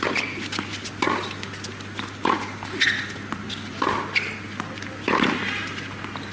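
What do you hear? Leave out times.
Tennis serve and rally on a hard court.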